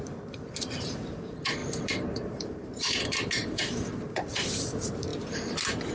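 Light, irregular metallic clicks of a hand ratchet and spanner working on brake caliper mounting bolts as the caliper is tightened up, a quick run of several clicks near the middle and a sharper one near the end.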